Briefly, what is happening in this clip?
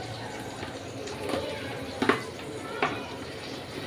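Raw diced chicken dropped into a pan of frying onions, the pan sizzling steadily.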